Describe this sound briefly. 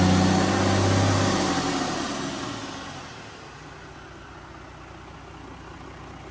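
Isuzu 6WF1 inline-six diesel engine on a test stand, idling.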